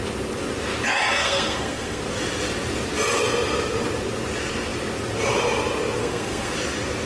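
A man breathing hard, out of breath from a workout: three heavy breaths about two seconds apart, the first loudest.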